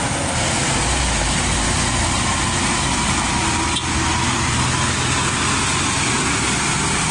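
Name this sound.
truck engine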